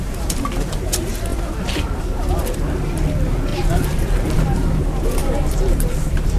Upper Gardener Street/Kensington Market, Brighton
A Saturday afternoon walk in the North Laines, Brighton. Northwards through the street market in Upper Gardener Street before turning right and right again and heading south down Kensington Gardens (which isn’t a garden but a street of interesting shops)…During my walk down Kensington Gardens I popped into the Crane Kalman Gallery to look at a series of Rock Photographs they have on dislay
England, United Kingdom